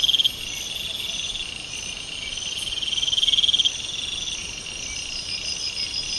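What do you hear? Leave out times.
Night insect chorus of crickets.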